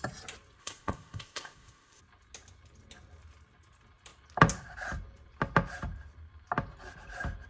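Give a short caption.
Kitchen knife cutting on a wooden cutting board.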